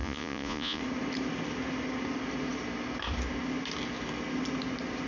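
A metal hook tool picking and prying 3D-printed plastic support material out of a print: small scattered clicks and snaps of plastic breaking away, the loudest about three seconds in.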